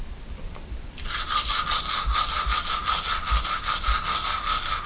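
Electric toothbrush switched on about a second in, buzzing steadily while the bristles scrub against the teeth in repeated rasping strokes.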